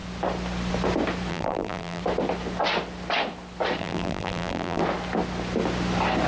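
Footsteps and scattered short knocks and squeaks on a hard floor, over a steady low hum.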